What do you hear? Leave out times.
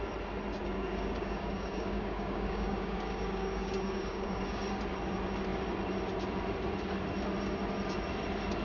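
Union Pacific freight train with diesel locomotives and rolling cars, passing with a steady drone. Faint high squeals and scattered clicks sound over it.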